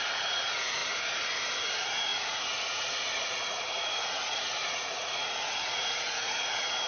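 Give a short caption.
Revlon One-Step Volumizer hot-air brush running on wet hair: a steady rushing blow with a thin high whine, the rush shifting as the brush is worked through the hair.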